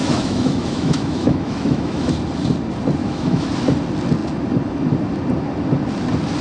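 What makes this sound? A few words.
wind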